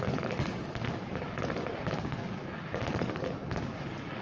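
Fireworks display: aerial shells bursting, heard as a dense, irregular run of sharp bangs and crackles.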